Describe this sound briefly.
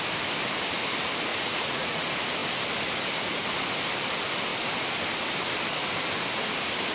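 Steady rush of water falling at a river waterfall.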